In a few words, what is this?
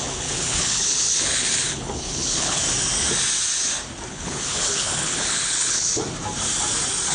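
steam locomotive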